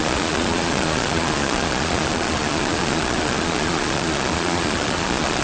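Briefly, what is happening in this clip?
Steady, unchanging rushing noise of station platform ambience, with no train yet heard approaching or passing.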